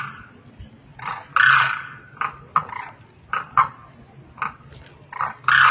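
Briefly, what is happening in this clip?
Demoiselle crane calling.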